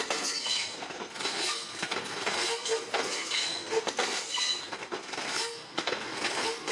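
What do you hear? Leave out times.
An R160B subway train built by Alstom rolls slowly past while arriving at the station: a steady run of wheel clicks over the rail joints, with short high wheel squeals now and then.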